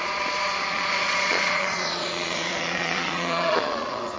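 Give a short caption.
A Dynamax 127 mm electric ducted fan whining.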